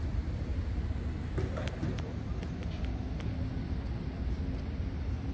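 Steady low rumble of city road traffic, with a few faint clicks about two seconds in.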